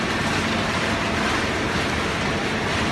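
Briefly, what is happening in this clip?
Automatic horizontal cardboard baler running.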